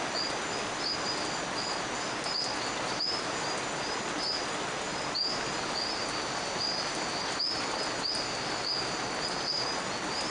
Soundscapes > Nature
Gentle rain turns to moderately heavy rain in the evening, before becoming gentle again. Crickets and other insects can be heard. While this is a somewhat rural area, human sounds are possible as well.